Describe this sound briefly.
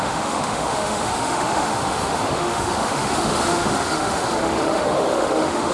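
Twin-engine jet airliner on short final, flaring just above the runway.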